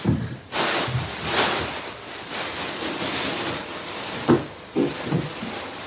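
Rustling for the first few seconds, with scattered light thumps of socked feet and a kitten scampering and pouncing on a wooden floor.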